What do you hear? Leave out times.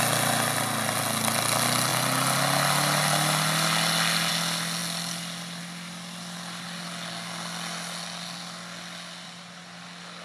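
An engine revving up and falling back several times in long swells.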